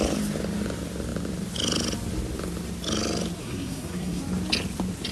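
Siamese mother cat purring steadily beside her newborn kittens. A few short breathy noises come about 2 and 3 seconds in.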